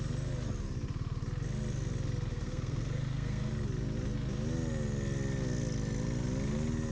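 KTM 390 Adventure's single-cylinder engine running under the rider, its pitch rising and falling again and again as the throttle is opened and closed on a rough trail.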